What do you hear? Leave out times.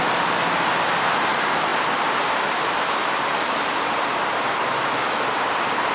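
Steady rushing noise of road traffic, an even roar with no single vehicle standing out.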